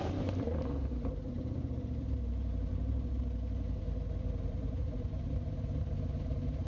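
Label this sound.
car exhaust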